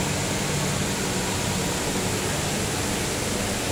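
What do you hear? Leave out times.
Steady rushing hiss of a tall indoor waterfall, water sheeting down a multi-storey wall into a pool.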